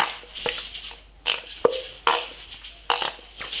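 Squeeze bottle of tomato ketchup squirting and sputtering in several short spurts, with air spluttering through the nozzle as it is squeezed.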